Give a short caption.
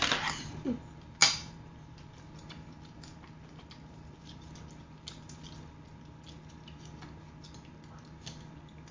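Kitchen scissors snipping at food on a plate: a run of quiet, scattered clicks.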